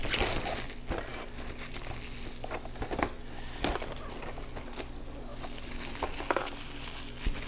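Crinkling, rustling and scraping as a cardboard miniatures kit box is handled and unwrapped, with a couple of knocks near the end as the box is set down on a wooden table.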